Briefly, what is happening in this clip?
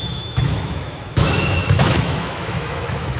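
Volleyballs being struck and bouncing on a wooden sports-hall floor: several sharp slaps and thuds at uneven intervals, each echoing in the hall, with short high squeaks in between.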